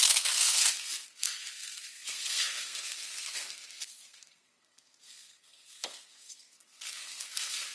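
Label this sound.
packaging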